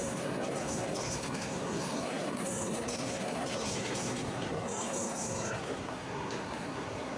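Many hummingbirds at a feeder chipping and twittering in quick, high-pitched bursts, thickest through the middle of the stretch and thinning near the end.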